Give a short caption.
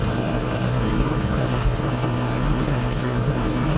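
Tractor diesel engine running steadily under load, pulling a disc harrow through the soil at an even engine speed.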